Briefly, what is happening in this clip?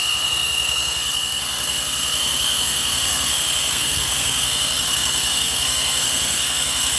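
Band sawmill running while its blade rips lengthwise through a long teak beam.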